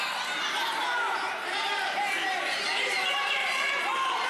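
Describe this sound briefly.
Crowd of spectators shouting and calling out, many voices overlapping.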